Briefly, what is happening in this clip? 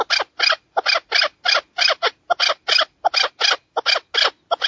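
Chukar partridge calling.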